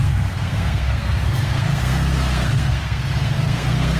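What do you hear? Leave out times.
A low, steady engine rumble that rises and falls a little.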